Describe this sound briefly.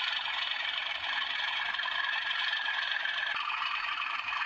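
Sound-fitted model Class 37 diesel locomotives playing their recorded engine sound through small onboard speakers.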